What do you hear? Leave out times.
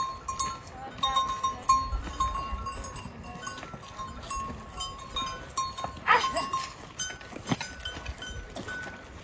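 A herd of goats moving about.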